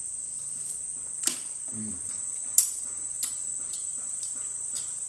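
A metal spoon clinks against a plate of porridge three times, sharp and brief, over a steady high insect chirring.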